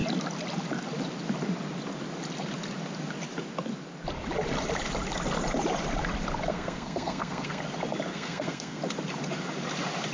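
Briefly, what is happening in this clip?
Hunter 285 fishing kayak being paddled: paddle blades splash and drip, with many scattered clicks and knocks.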